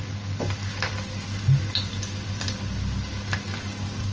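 Chana dal tikkis shallow-frying in a little oil in a non-stick pan: a low, steady sizzle with scattered small pops and crackles. A wooden spatula knocks against the pan at the start, nudging the tikkis so they don't stick.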